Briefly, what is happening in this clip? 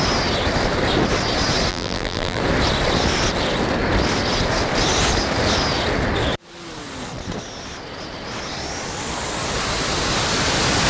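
Sound from a model airplane's onboard camera in flight.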